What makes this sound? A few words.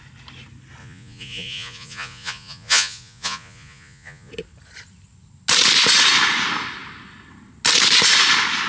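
rifle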